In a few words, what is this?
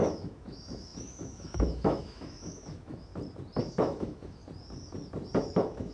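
table slaps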